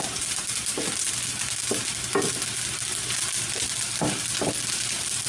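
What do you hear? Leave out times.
Shrimp sizzling as they fry in a small frying pan, with a wooden spoon stirring them and clacking and scraping against the pan at an irregular pace.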